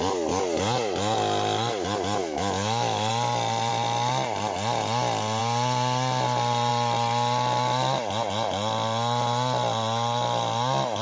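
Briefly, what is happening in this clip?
Two-stroke Stihl chainsaw running at high revs and cutting into sengon wood, its pitch wavering under load.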